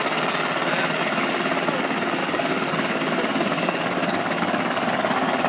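Military helicopter flying low and approaching, its rotor and engine running steadily.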